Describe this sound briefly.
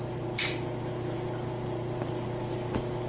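Steady electric motor hum, like a fan running, with a few sharp clicks and knocks from handling.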